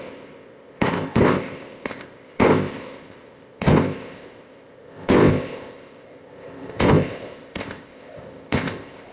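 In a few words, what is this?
fireworks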